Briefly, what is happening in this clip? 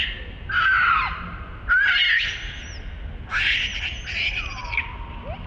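Baby macaque screaming in a run of loud, high-pitched squeals, about six of them, several sliding down in pitch.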